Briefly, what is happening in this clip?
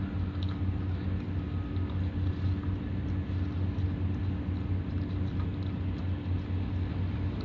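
A steady low hum from a running machine, unchanging throughout, with a few faint clicks.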